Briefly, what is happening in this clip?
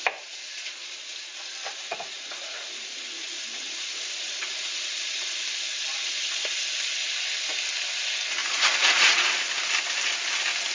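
Ground pork, vegetables and rice sizzling in a nonstick frying pan, stirred with a wooden spoon, with scattered sharp knocks of the spoon against the pan.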